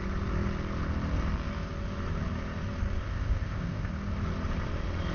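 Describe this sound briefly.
Dirt bike engine running under throttle while riding a rutted dirt track, with a few knocks and rattles from bumps.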